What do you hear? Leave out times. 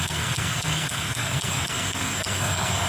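An insect calling.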